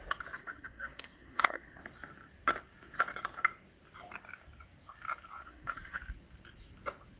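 Light clicks and knocks of hollow plastic toy fruit and vegetable pieces being picked up and set down, with the sharpest knocks about one and a half and two and a half seconds in. Faint bird chirps sound now and then.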